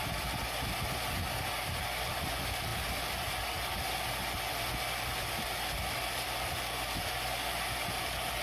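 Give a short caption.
CNC-converted Little Machine Shop X2D mini milling machine running.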